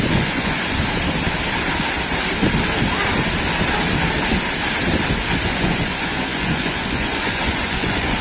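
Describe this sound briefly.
Tall waterfall pouring into a rocky plunge pool: a steady, unbroken rush of falling water.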